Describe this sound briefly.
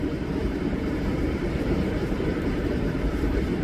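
1971 Dodge Challenger convertible driving on the road: a steady engine and road rumble.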